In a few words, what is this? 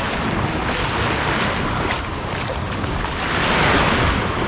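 ocean waves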